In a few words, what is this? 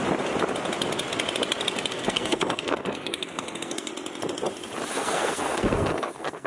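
chainsaw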